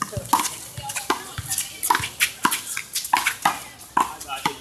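Rubber handball being slapped by hand and rebounding off the wall and court during a rally: about ten sharp smacks at an uneven pace.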